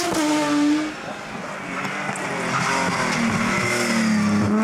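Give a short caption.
Nissan 370Z rally car's V6 engine revving hard at racing speed through gear changes, the revs climbing and falling again and again.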